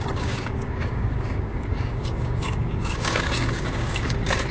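Low steady hum of a car's cabin, with a few faint crunches and clicks about three seconds in and again near the end, from someone snacking.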